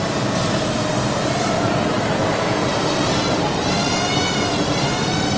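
Parrot Airborne Cargo mini quadcopter's four small motors and propellers whining steadily in flight. The pitch wavers up and down as it manoeuvres, most of all in the second half.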